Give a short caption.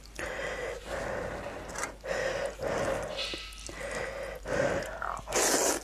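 Instant noodles in spicy soup being eaten with chopsticks: several loud slurps, with wet chewing and biting between them.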